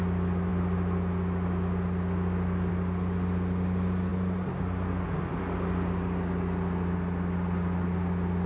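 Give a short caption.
Steady traffic and engine noise around a car being fuelled at a gas pump.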